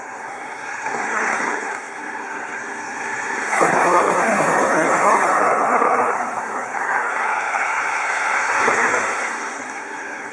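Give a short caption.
Small waves breaking and washing up over a pebble beach.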